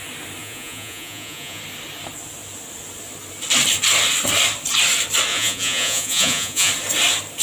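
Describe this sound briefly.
Washed rice frying in hot oil in a pot, browning before the water goes in: a faint steady sizzle.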